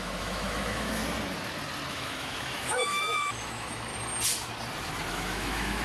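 Diesel engine of a WhiteGMC Amrep Octo automated side-loader garbage truck running as the truck drives past. About two and a half seconds in there is a short squeal, and a sharp air hiss follows about a second and a half later.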